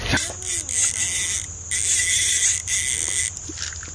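Insects trilling steadily in a high, hissing chorus that starts and stops abruptly, with a faint voice in the first second.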